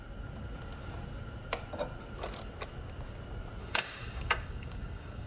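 Metal hand-tool clicks as a ratchet with a Torx T30 bit loosens a screw from a plastic valve cover: a few separate sharp clicks, the loudest a little past three and a half seconds in, over a low steady background rumble.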